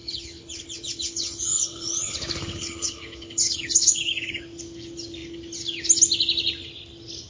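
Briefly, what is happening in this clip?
Several songbirds singing and calling together.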